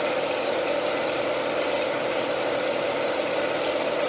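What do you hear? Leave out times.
A 16mm film projector running with a steady mechanical whir, unchanging throughout.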